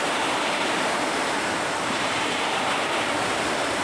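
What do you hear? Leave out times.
Several Concept2 indoor rowing machines in use, their air-resistance flywheel fans whooshing.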